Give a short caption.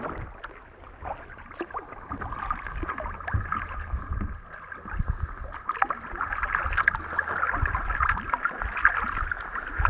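Kayak paddle strokes in choppy sea water: blades dipping and splashing over and over, with water washing along the hull and wind rumbling on the microphone at times.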